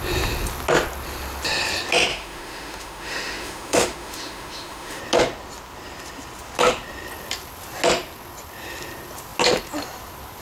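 Cold Steel Trail Hawk tomahawk chopping into a hard, seasoned elm log: about eight sharp, evenly paced strikes, roughly one every second and a half.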